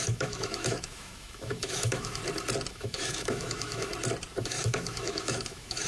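Rotary telephone being dialled: about seven runs of rapid clicks, one for each digit as the dial spins back.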